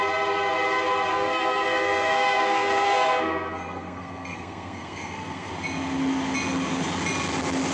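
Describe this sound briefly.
Freight train passing, its wheels clattering over the rails above a steady low rumble, while a locomotive air horn sounds three chord blasts: long, short, long.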